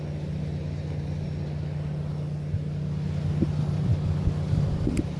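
Low, steady drone of a large fishing ship's engine as the vessel passes close by under way, with a few brief thumps near the end.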